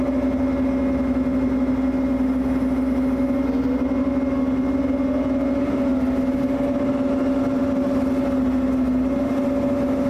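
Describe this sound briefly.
Bobcat E55 mini excavator running at a steady high throttle, driving a 42-inch Blue Diamond hydraulic rotary brush cutter as it cuts down into brush from above, with a steady, unchanging drone.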